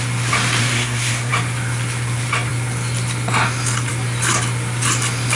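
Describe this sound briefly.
Scissors snipping through mosquito netting.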